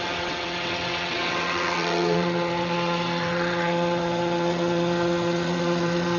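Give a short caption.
RC airboat's electric propeller drive, an NTM PropDrive 50-60 brushless motor turning an APC 7x8 propeller, running as a loud, steady buzzing drone.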